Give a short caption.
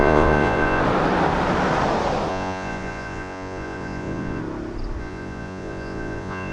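A car passes over the crossing.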